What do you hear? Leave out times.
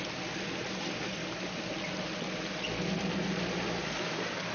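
1974 Jeep Cherokee's carbureted AMC 401 V8 running steadily.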